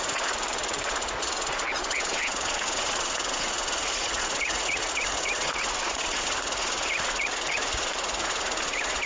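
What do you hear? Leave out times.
Evening outdoor nature ambience: a steady high hiss with short chirps repeating in quick groups of three or four, and a few scattered clicks.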